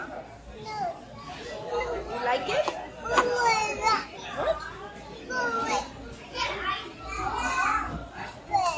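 A toddler babbling and vocalizing, with an adult voice and café chatter around him.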